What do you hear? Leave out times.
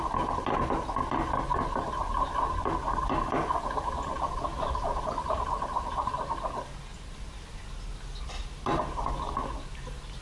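Metal spatula stirring warmed plastisol in a glass measuring cup.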